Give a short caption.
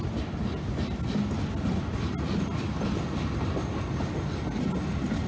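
Vintage Centoporte passenger carriages rolling past at low speed, their wheels clattering irregularly over the rail joints with a steady rumble.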